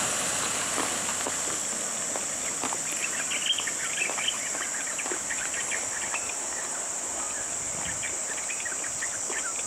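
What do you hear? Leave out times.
Steady high-pitched drone of insects, with scattered short chirps over it and a couple of sharp clicks.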